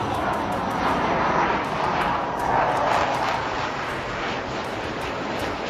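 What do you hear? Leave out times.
Jet engines of a Navy EA-18G Growler flying low overhead with its landing gear down on a touch-and-go approach.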